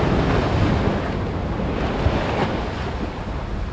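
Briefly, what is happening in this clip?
Small surf breaking and washing up a sandy beach.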